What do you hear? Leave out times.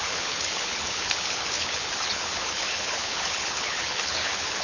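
Steady rain falling, with short high chirps now and then.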